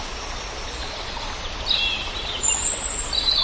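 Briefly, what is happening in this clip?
Birds chirping in several spells of short, high calls over a steady faint background hiss of outdoor ambience.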